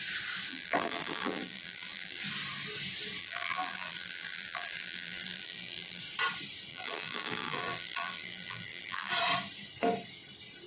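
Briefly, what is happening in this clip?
Sliced onions frying in hot oil in a non-stick wok with a steady sizzle, browning toward golden.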